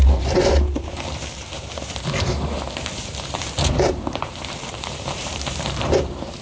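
Hands crushing and crumbling soft gym chalk blocks mixed with drinking chocolate powder in a bamboo bowl: irregular dry crunching and crumbling. There are louder crunches about half a second in, at four seconds and near six seconds.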